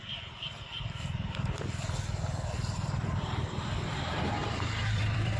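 Low, steady rumble of a motor vehicle engine, getting louder from about a second in and loudest near the end.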